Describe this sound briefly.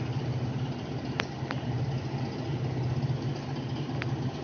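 National F-EY149 140 cm industrial ceiling fan running, a steady low motor hum under the rush of air from its blades, with a few faint ticks. It turns slowly, which the owner puts down to a weakened capacitor.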